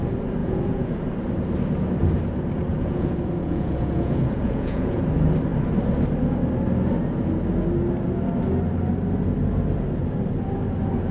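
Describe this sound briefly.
Engine and drivetrain of an Isuzu 2PG-LV290N3 city bus (Isuzu Erga, four-cylinder turbo diesel) as the bus runs.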